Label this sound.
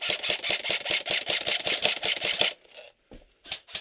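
airsoft gun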